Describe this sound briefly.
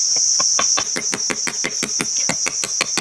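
Steady high-pitched insect chorus, with a few single knocks.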